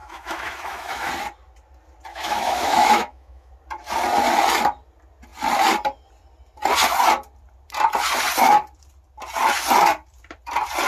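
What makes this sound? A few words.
plastering trowel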